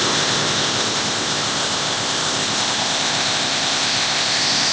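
Waterfall of several cascades, whitewater running over rock slabs: a steady, even rushing of falling water.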